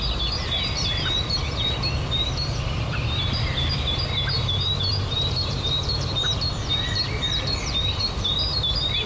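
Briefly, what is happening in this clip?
Dawn chorus of several songbirds singing at once, dominated by fast series of short, high repeated notes, over a steady low background hum.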